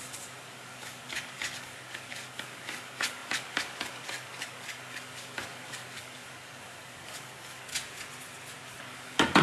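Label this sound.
paintbrush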